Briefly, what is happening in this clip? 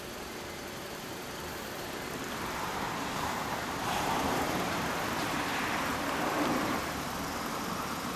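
A car passing on the street.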